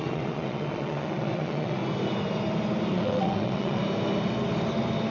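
Steady drone inside the cab of a John Deere R4045 self-propelled sprayer, a 346 hp machine, driving across the field. Engine hum and running noise carry on evenly, with no change in pitch.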